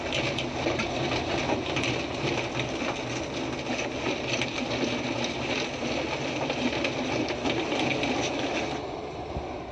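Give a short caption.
Overturned box truck being dragged on its side across concrete pavement by a rotator tow truck: steady metal-on-concrete scraping and grinding full of small clatters, over a diesel engine running.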